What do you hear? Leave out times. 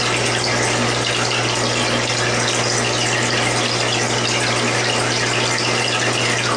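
Saltwater reef aquarium's circulating water trickling and splashing steadily, over a steady low hum from its pump and filtration equipment.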